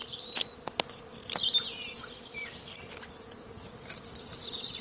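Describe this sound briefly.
A knife carving wood, giving short sharp clicks and scrapes.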